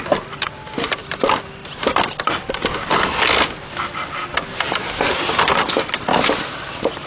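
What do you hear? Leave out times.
Two kitchen knives slicing soaked shiitake mushrooms on a round wooden chopping board.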